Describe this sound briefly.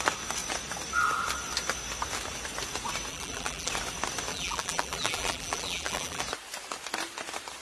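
Rain dripping and pattering in a forest, many small separate drops ticking.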